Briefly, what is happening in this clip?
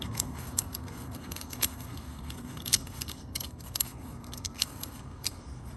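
Dry paper towel rubbing over a freshly oiled antique three-lever cabinet lock.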